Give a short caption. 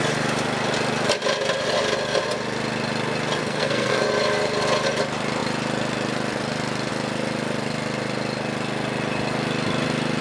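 Walk-behind brush hog's small gasoline engine running steadily under load while its blade cuts through grass and brush.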